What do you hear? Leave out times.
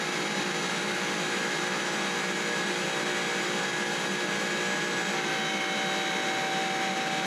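Electric-hydraulic pump motor of a JD2 tube bender running steadily while it bends a roll-cage tube to 25 degrees.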